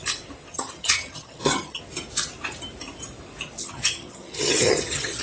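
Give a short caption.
Metal chopsticks and spoons clinking and tapping against bowls, plates and a stainless steel pot during a meal.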